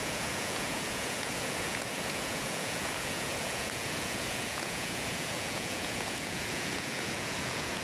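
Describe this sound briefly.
A river in flood after heavy rain, its muddy water rushing over rapids and rock shelves in a steady, dense rushing noise.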